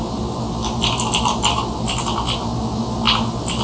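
Computer keyboard keys tapped in a short irregular run of faint clicks, over a low steady hum.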